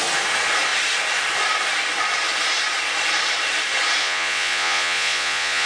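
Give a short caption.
Sandblaster nozzle blasting abrasive with compressed air onto a Derbi moped frame.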